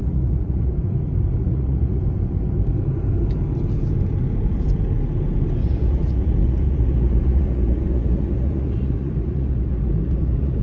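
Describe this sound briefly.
A car being driven along a road, heard from inside its cabin: a steady low rumble of engine and tyre noise.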